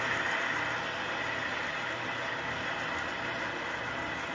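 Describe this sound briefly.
Small electric desk fan with homemade cut-out blades running steadily: a low motor hum under an even rush of air.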